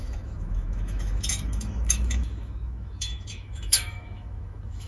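Small metal screws and a thin metal tool clicking and scraping against a metal sewing-machine flatbed table as it is screwed on, with one sharp, ringing metallic clink about four seconds in.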